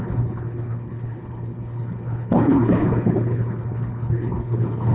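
Insects chirring steadily at a high pitch, over a low steady hum. About two seconds in, a sudden louder noise starts and fades over the next second or so.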